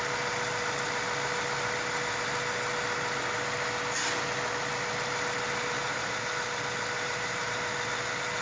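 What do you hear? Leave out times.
Diesel engine of a Schwing S 43 SX truck-mounted concrete pump running steadily to drive the boom hydraulics while the boom is raised.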